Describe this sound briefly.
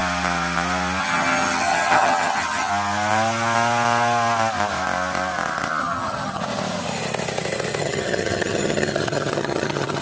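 Stihl chainsaw ripping lengthwise through a dense ulin (Borneo ironwood) log, the engine running under load.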